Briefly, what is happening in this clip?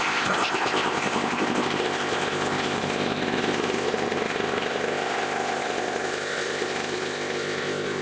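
Club Car DS golf cart's single-cylinder four-stroke gas engine running with the throttle opened.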